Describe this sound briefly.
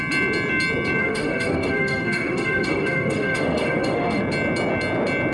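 Approaching diesel freight locomotive sounding its horn: a steady multi-note chord held over the rumble of the oncoming train.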